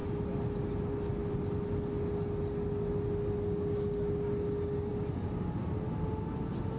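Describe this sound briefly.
Airbus A320 cabin noise heard inside the cabin: a steady jet-engine drone and rushing air.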